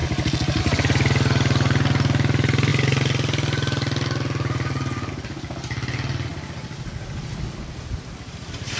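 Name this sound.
motorcycle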